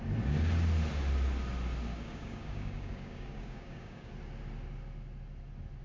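Toyota Yaris petrol engine idling, revved once about half a second in and falling back to idle within about two seconds, a throttle blip to check that the tachometer responds.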